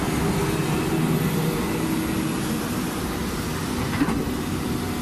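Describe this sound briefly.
Hitachi Zaxis 350 LCN excavator's six-cylinder diesel engine working under hydraulic load while digging, its note stepping up and down as the boom and bucket move.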